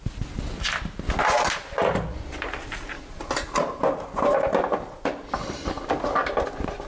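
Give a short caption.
Clatter, knocks and clicks of hard plastic and metal being handled as the plastic terminal cover of an immersion heater is fitted back onto a hot water cylinder.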